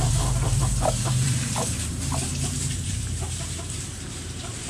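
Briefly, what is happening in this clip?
Domestic hens clucking.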